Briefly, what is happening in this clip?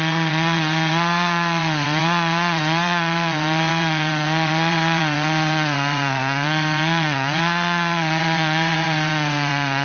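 Husqvarna 450 chainsaw's 50 cc two-stroke engine at full throttle cutting through a log, its pitch wavering under the load.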